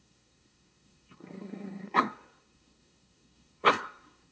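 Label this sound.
dog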